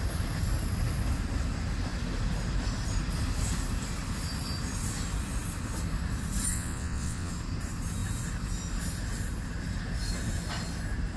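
Double-stack intermodal well cars rolling past with a steady rumble of steel wheels on rail, easing slightly near the end. Faint high-pitched wheel squeal comes and goes.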